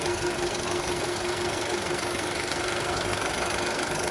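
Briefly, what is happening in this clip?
35mm film projector running steadily, its motor and film transport making a continuous mechanical whirr.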